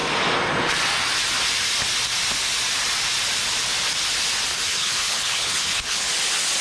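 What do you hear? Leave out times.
Oxy-fuel cutting torch hissing steadily as it cuts through cast steel.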